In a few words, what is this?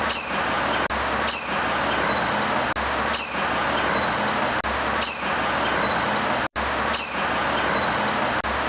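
bird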